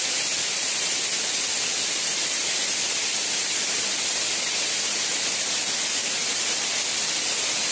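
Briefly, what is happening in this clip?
Steady rushing of a tall waterfall, about a 50 m drop, heard close to its foot.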